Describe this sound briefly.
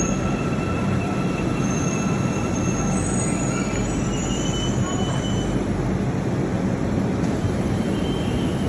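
Metro train running into the station with a steady rumble.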